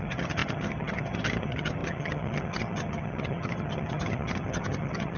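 Metal spoon stirring a thick mayonnaise and ketchup sauce in a small glass bowl: a quick, irregular run of faint clicks and scrapes of the spoon against the glass.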